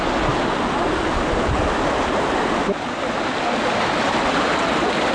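Shallow muddy floodwater rushing through a village lane, a steady wash of flowing water. A brief knock about two and a half seconds in.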